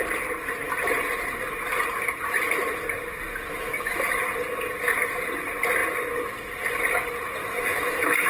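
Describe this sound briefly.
Pool water lapping and gurgling around a half-submerged waterproof camera, with many small splashes and clicks.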